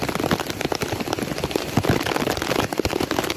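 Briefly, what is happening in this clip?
Heavy monsoon rain pouring down and pattering densely, over the steady rush of floodwater.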